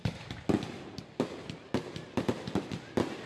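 Fireworks going off overhead: a rapid, irregular string of sharp bangs and cracks, coming thicker in the second half.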